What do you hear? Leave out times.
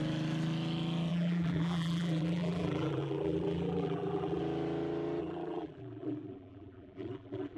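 Classic racing car engines running hard under acceleration up a hill, passing one after another.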